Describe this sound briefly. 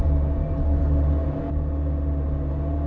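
Bobcat E42 mini excavator's diesel engine running steadily while the machine digs with its bucket.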